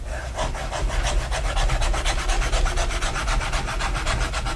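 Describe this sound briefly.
Garant Silka fountain pen nib scratching across paper as it draws loops and lines: a faint, steady scratching.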